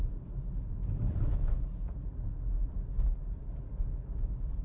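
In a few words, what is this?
vehicle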